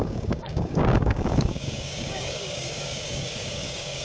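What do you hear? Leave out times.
Wind buffeting the microphone of a camera on a moving bicycle, with road noise.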